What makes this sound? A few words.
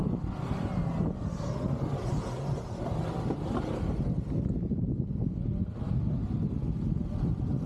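4x4 vehicle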